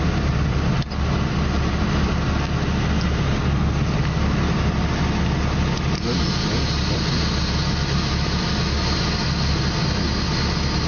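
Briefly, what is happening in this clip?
Engine idling steadily with a low drone while a tire is pumped up through an air chuck on its valve stem.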